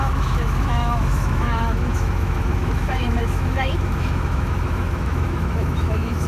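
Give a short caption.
1944 Federal articulated truck's engine running as the truck drives slowly, heard from inside the cab.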